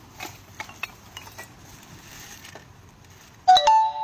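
Small knocks and clicks of salvaged cans, bottles and plastic containers being handled and set down. Near the end, a loud clink that keeps ringing with a few clear tones.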